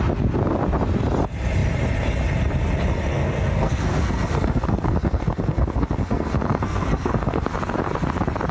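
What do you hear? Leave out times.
A Suzuki vehicle driving, heard from inside the cabin.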